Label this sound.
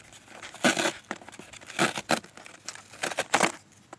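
cardboard box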